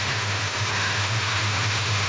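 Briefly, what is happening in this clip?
Chicken and potato chunks frying with a steady sizzle in a pan of spice paste while a metal spoon stirs them, scraping now and then, over a steady low hum.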